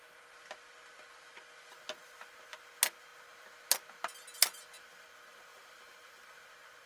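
Pneumatic brad nailer firing three sharp shots into plywood, under a second apart, the later two trailed by a short hiss. Before them, lighter clicks and taps of wooden parts being fitted together.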